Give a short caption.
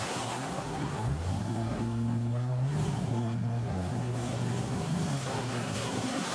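Single outboard motor running under way.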